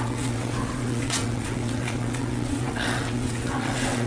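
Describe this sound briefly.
Steady low electrical hum of room equipment, with faint crinkling and light clicks as a sterile surgical glove is worked onto a hand.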